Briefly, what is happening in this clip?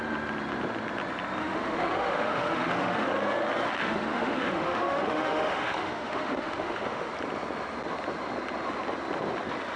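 BMW K1200R Sport's inline-four engine heard from on board.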